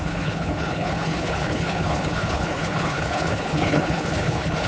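Chicken feet adobo simmering and sizzling in its sauce in a frying pan, a steady crackling bubble over a constant low hum.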